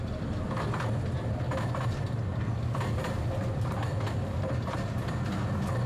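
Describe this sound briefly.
Miniature railway train running along its track, heard from on board an open carriage: a steady low rumble with irregular clicks and clacks of the wheels over the rails.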